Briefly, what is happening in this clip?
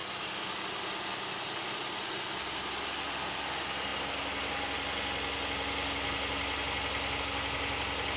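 Pontiac Aztek GT's 3.4-litre V6 idling cold and running rough with a misfire, which the owner suspects comes from a bad spark plug wire on cylinder four.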